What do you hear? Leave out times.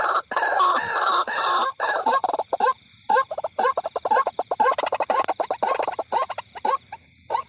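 White-breasted waterhen calling.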